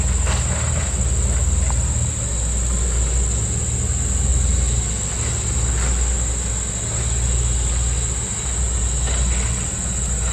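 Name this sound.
steam locomotive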